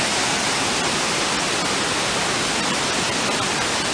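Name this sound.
waterfall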